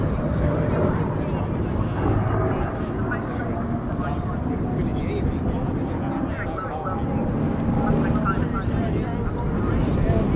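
The P-51D Mustang's Packard Merlin V-12 engine droning steadily overhead as the aircraft flies its display. Voices of people nearby are mixed in.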